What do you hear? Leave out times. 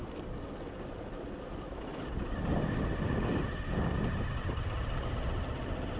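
Motorcycle engine running on the move, under heavy wind rush on the microphone.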